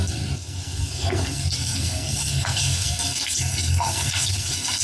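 Breaded pieces frying in shallow oil in a nonstick pan: a steady sizzle that grows brighter partway through, with scattered pops and crackles over a low hum.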